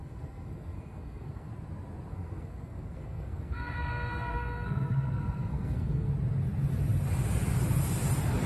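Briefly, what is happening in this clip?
Train arriving at a station platform.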